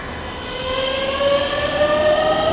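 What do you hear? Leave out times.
Electric subway train's traction motors whining as it pulls away from the platform.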